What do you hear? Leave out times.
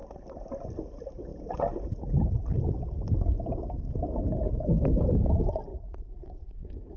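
Muffled underwater sloshing and rumbling of water against a submerged camera as snorkelers swim, with a few louder surges.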